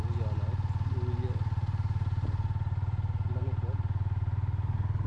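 Small motorcycle engine running at a steady cruise, a continuous low drone of rapid even firing pulses.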